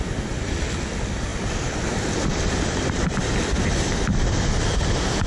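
Sea surf washing on rocks, mixed with wind rumbling on the microphone: a steady rushing noise with a few faint clicks scattered through it.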